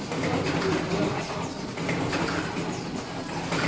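Automatic disposable face mask production line running: a steady machine hum with rhythmic mechanical cycling, a stroke about once a second.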